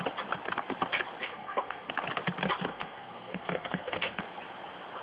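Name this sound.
keyboard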